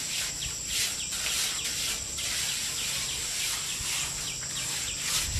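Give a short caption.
Insects drone steadily at a high pitch, over irregular scraping and tapping of a hand tool on brick and cement.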